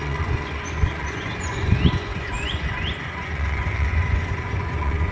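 A bird gives three quick rising chirps about one and a half to two and a half seconds in, over a low outdoor rumble.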